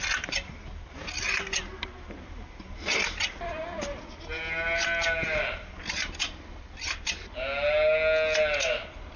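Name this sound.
goat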